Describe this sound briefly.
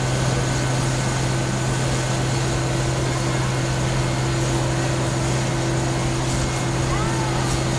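Parking-lot tram running steadily at speed, heard from aboard: a loud, even drone with a steady low hum over road and running noise.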